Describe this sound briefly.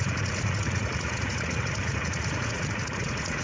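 Verner Scarlett 9S nine-cylinder radial engine running steadily on a propeller test stand.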